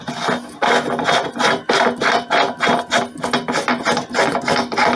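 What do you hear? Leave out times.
Plastic air filter housing being screwed by hand onto the compressor pump's threaded metal intake port.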